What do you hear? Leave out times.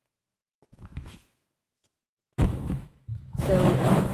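Cotton quilt fabric rustling and sliding as a pieced quilt top is lifted, spread out and smoothed flat on a table.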